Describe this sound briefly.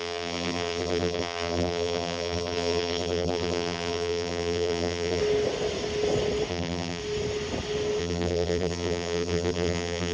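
Jet airliner engines running at taxi power: a steady whine over a rough rumble.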